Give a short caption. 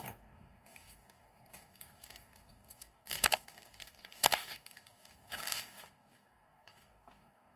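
Small clear plastic zip bag crinkling and rustling in short bursts as it is handled and opened.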